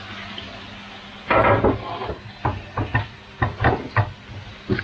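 Kitchen utensils knocking against cookware: a loud clatter about one and a half seconds in, then a run of lighter, irregular knocks.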